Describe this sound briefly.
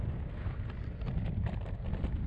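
Three-wheel inline skate wheels rolling over rough pavement: a steady low rumble with many small clicks and ticks.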